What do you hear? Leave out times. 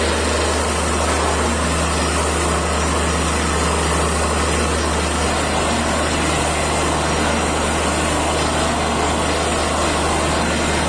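Truck-mounted borewell drilling rig running steadily while drilling, its engine and drill machinery making a loud, continuous din.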